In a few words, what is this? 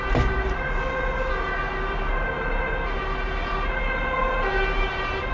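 siren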